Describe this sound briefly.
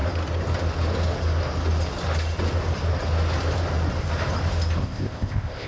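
Concrete and debris crashing and clattering down as a high-reach demolition excavator tears into a gutted multi-storey building, over a steady low hum.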